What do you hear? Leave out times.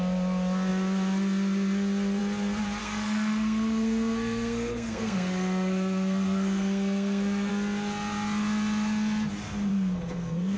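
Peugeot 405 STi race car's four-cylinder engine heard from inside the cabin, revving hard through the gears.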